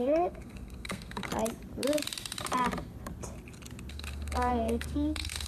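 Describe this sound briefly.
A child's short wordless vocal sounds, rising in pitch, mixed with sharp clicks of small plastic Beyblade parts being handled.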